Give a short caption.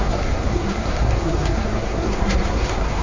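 Cabin noise of a moving trolleybus: a steady low rumble from the road and running gear with a constant faint hum, and light rattling ticks now and then.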